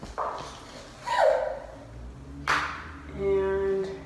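A toddler vocalizing in high-pitched wordless sounds: a short falling squeal, then a held 'aah' near the end. A single sharp tap comes just before the held sound.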